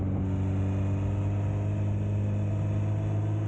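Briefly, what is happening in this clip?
MV Agusta Brutale motorcycle engine running while the bike is ridden on the road. The engine note holds steady.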